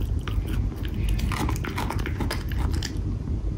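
Dachshund chewing a piece of carrot: a quick run of crisp crunches, thickest from about a second and a half to three seconds in.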